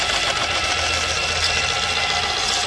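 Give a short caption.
Simulated diesel truck engine sound from the RC Mack Titan model truck's sound unit. The pitch rises and falls as the truck drives.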